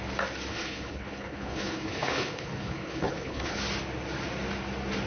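Electrical wiring supplies being handled: a few light knocks, as of a plastic junction box and parts being set down, and two spells of rustling.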